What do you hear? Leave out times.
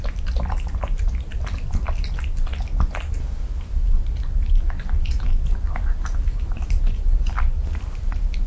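White Pomeranian chewing and lapping rice cake and dumpling soup from a bowl: a steady run of irregular small wet clicks and smacks.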